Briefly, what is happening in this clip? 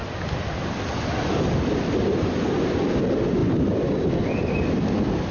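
Wind buffeting the microphone.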